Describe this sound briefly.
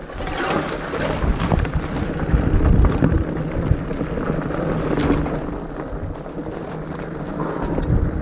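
Rigid fat bike rolling downhill over a rough dirt-and-rock trail: fat tyres crunching over the ground while the unsuspended frame and parts rattle and knock at every bump.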